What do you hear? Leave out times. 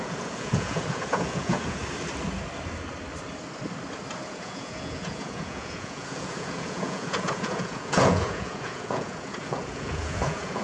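Light dump trucks with raised beds tipping out soil and rock, their engines running under a continuous rattle and clatter of stones sliding out.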